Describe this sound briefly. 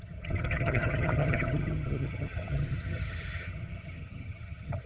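A scuba diver breathing through a regulator underwater.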